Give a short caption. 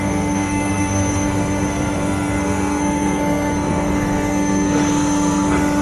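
Die grinder with a wire wheel running at a steady pitch as it strips underbody coating and rust from a car's rocker panel.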